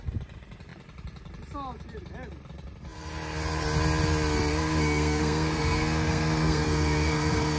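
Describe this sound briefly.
Pole saw cutting tree limbs.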